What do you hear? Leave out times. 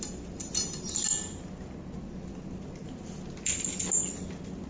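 Small bell charm on a cat's collar jingling in light clinks, several times, as the cat moves its head over its plate, with quieter wet licking and chewing of canned cat food late on.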